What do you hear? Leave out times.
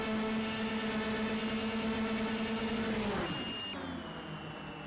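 Multicopter's electric motors and propellers whining steadily.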